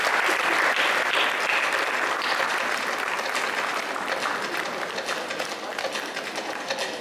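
Audience applauding: dense clapping that starts suddenly just after the start and slowly dies down toward the end.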